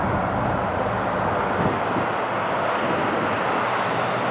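Steady roar of an Airbus A320 airliner's jet engines as it descends on approach, slowly growing louder.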